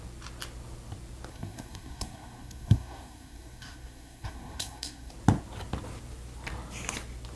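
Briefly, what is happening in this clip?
Small plastic Lego bricks and plates clicking and snapping as they are pressed onto a model, with light handling of loose pieces.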